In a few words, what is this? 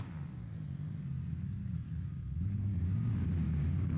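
motocross bike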